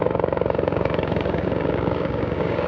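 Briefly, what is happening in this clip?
Bell 412 four-bladed twin-engine helicopter flying past, its rotor and turbine noise steady and loud, changing abruptly a few times as different passes follow one another.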